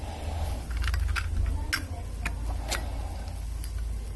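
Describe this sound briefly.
Irregular small metallic clicks and taps as a Zippo butane lighter insert is handled and fitted into the Zippo's metal case.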